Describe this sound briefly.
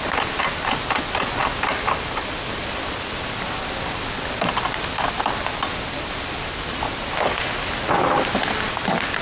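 Scattered light clicks and taps, in irregular clusters, of parts being handled: a firewall bracket plate being fitted over the heater lines of an A/C evaporator unit and knocking against its housing and fittings.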